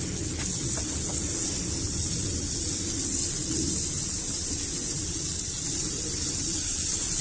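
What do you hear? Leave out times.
Food frying on a hot stone over a wood fire.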